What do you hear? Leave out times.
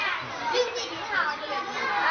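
A group of schoolchildren talking and calling out over one another, many high children's voices at once with no single voice standing out.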